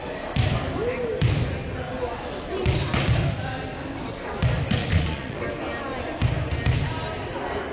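Volleyball thumping as it is struck and bounces on a hardwood gym floor: about eight sharp thumps, often in pairs, over background chatter.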